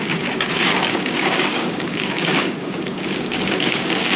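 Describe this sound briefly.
Clear plastic bag crinkling and rustling in irregular crackles as it is pulled and worked off an RC monster truck.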